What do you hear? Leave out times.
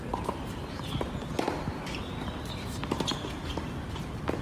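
Doubles rally in a racket sport.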